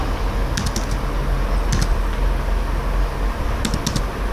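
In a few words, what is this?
computer keyboard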